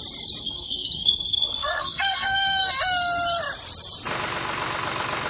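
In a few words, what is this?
rooster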